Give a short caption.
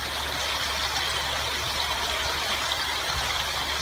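Steady rush of flowing river water, with a steady low rumble underneath.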